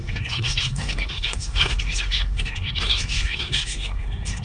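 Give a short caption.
A flock of zebra finches chirping, with many short overlapping calls all through, over a low steady hum.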